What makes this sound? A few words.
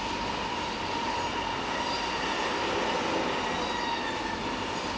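train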